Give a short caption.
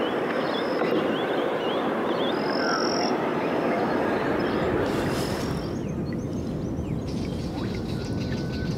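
Chorus of frogs and other wildlife calling, made of many short overlapping calls.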